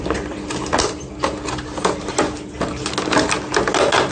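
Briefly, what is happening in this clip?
Clear plastic blister packaging of a die-cast toy car pack clicking and crackling in quick irregular taps as it is handled and opened by hand.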